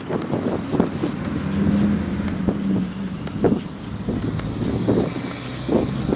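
Footsteps on asphalt, about two or three a second, with camera handling and wind on the microphone over a steady low engine hum from a car in the parking lot.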